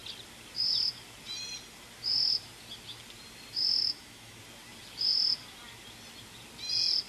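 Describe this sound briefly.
Wild bush ambience.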